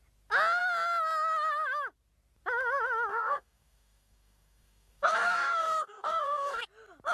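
A high-pitched character voice wailing in long, wavering moans: about five drawn-out cries, the first and longest lasting about a second and a half, with a quiet gap in the middle.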